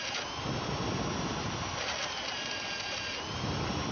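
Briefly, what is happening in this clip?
Drill press spinning a step drill bit through steel tubing: a steady motor whine over grinding metal-cutting noise as the hole is opened out and countersunk. The whine sags in pitch a few times as the bit bites.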